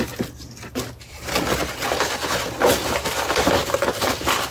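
Tear-away embroidery stabilizer being torn and pulled off an embroidered piece by hand: papery crinkling and tearing that begins after a quiet first second and a half, with one sharp snap about three and a half seconds in.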